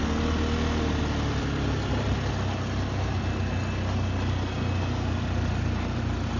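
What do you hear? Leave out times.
Quad bike (ATV) engine running as it is ridden along a dirt track. The pitch is steady.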